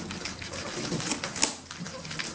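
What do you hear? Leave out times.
Guinea pigs gnawing and chewing pumpkin: a quick, irregular run of small, crisp crunches and clicks.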